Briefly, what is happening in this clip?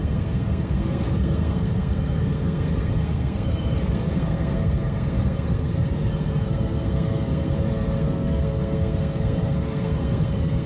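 Steady cabin roar of an Embraer 175's GE CF34-8E turbofans and airflow during the climb after takeoff, heard from inside the cabin.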